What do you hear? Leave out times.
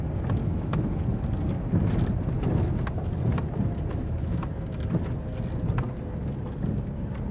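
A vehicle driving on a rough road: a steady low rumble with a faint engine tone and frequent short clicks and knocks of rattling.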